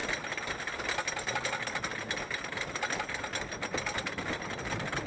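Wooden roller coaster's lift-hill chain and anti-rollback ratchets clattering in a rapid, steady rhythm as the train is hauled up the lift hill.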